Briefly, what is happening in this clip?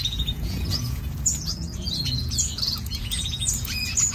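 A mixed flock of small aviary finches chirping and twittering together: a dense, continuous chatter of short high calls and trills.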